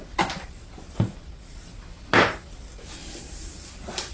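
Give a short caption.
Mahjong tiles clacking as players discard onto the table and handle their tiles.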